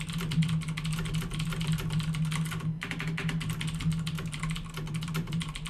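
Fast typing on a computer keyboard, a quick run of key clicks with a brief pause about halfway through, over a steady low hum.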